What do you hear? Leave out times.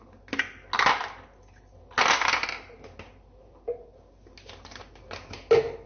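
Plastic baby bottle parts knocking and rattling as nipples and screw collars are taken off the bottles and dropped into a plastic tub.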